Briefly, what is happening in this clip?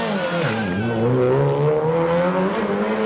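Mitsubishi Lancer Evolution VII's turbocharged four-cylinder accelerating away in a tunnel.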